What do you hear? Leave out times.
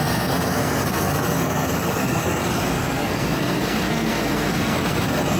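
Glassblowing torch burning propane with oxygen from a compressed-oxygen system: a loud, steady hiss of the flame whose strength shifts as the flame is changed between settings.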